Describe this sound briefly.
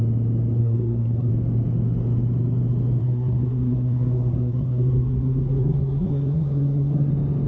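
Kawasaki Z900 inline-four engine under way.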